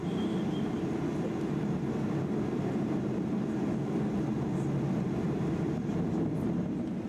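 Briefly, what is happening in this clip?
Airliner cabin noise while taxiing.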